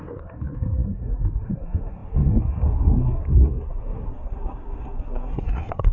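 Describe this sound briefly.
Churning waterfall plunge pool heard by a camera dipping in and out of the water. It alternates between the full hissing rush of the falling water above the surface and a muffled underwater rumble with bubbling and low thuds.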